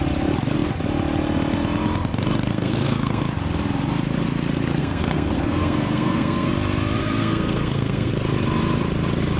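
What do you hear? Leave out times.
Small off-road dirt bike engines running on a rough trail ride.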